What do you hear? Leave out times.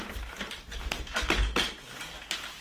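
Handling noise from a 4moms baby swing's plastic seat and fabric cover being fitted by hand.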